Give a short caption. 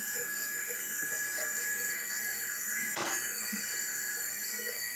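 Steady high hiss and hum of a commercial kitchen's gas range and exhaust hood, broken by sharp metal clanks.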